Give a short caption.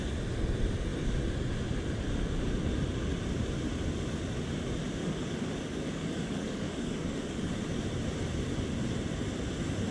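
Steady rushing of a mountain stream, an even roar of water that holds level without gusts or breaks.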